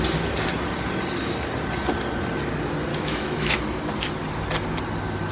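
Outdoor background noise with a steady low mechanical hum, like a nearby engine or machine running, and a few light clicks about three and a half and four and a half seconds in.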